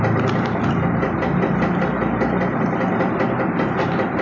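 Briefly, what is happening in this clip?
Plastic windmill cube puzzle being turned by hand, its layers clicking and clacking irregularly over a steady background hum.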